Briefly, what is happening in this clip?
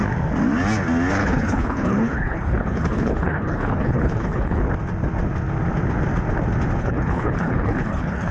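TM 250 dirt bike engine running at a steady, low pace, heard from on board.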